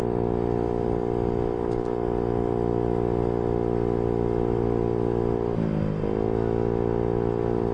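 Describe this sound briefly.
Modified Honda Ruckus scooter's engine running under way at a steady cruising note.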